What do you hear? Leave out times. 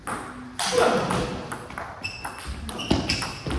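Table tennis rally.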